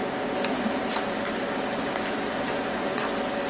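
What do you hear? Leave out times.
A few faint, scattered ticks and taps from fingers handling the small parts of a limb-mounted bow clicker while threading cord through it.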